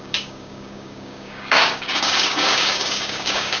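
A spoon knocking and scraping in a glass mixing bowl as egg replacer is added: a light click about a third of a second in, then a sharp knock a little before halfway, followed by continuous clattering and scraping.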